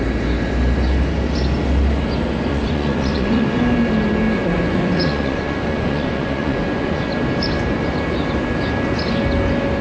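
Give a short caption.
Electric double-deck regional train at a station platform.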